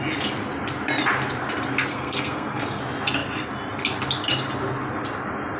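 Whole dried red chillies sizzling in hot oil in a kadhai, with scattered irregular pops and crackles and light scrapes and clinks of a steel ladle against the pan.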